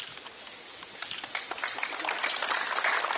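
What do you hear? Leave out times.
Audience applause.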